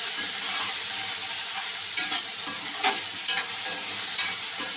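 Potato pieces and onion sizzling in hot oil in a metal kadai, with a steady hiss and a metal spatula now and then scraping and clinking against the pan as they are stirred.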